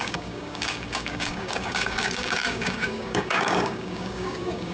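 Knife cutting through a crumb-coated, deep-fried bread chicken patty, its crispy, crunchy crust crackling in a run of sharp clicks. The loudest crack comes about three and a half seconds in.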